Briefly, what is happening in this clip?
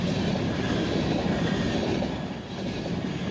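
Freight locomotive's multi-tone horn sounding several blasts for the grade crossing.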